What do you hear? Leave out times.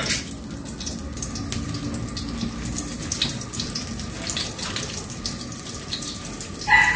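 Butter melting in a little hot oil in a steel wok over a gas flame, with a faint steady sizzle.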